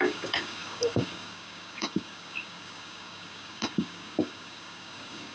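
A few faint, sharp computer-mouse clicks, some in quick pairs, as a pointer works a web page.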